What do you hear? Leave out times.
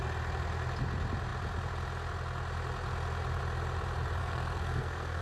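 Massey Ferguson tractor engine idling steadily.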